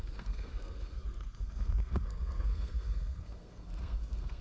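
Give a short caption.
Wind buffeting the camera microphone as a snowboard runs down a packed-snow piste, with the board's edges scraping and hissing over the snow.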